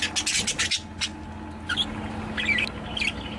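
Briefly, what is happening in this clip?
Budgerigars chirping and chattering: short rising and falling calls at irregular intervals, with several quick bursts of rapid chatter.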